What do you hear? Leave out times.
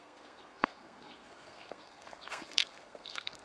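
Close-miked chewing and wet lip-smacking of stir-fried pepper and meat strips with soft steamed buns, with scattered sharp clicks of chopsticks.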